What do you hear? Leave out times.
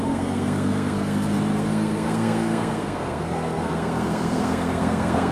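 Kymco K-Pipe 125 motorcycle's small single-cylinder engine running at a steady cruising speed, heard from inside a helmet under wind and road noise.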